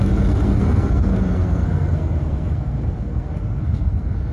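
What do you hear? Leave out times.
Ford F-650 medium-duty truck engine as the truck drives.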